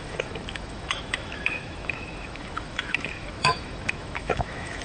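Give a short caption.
Metal spoons clinking and scraping against ceramic bowls while eating soup: a scattered series of sharp clinks.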